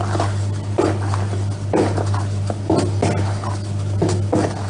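Spatula stirring thick cake batter in a mixing bowl as flour is worked into it. Soft scraping with irregular knocks against the bowl about once a second, over a steady low hum.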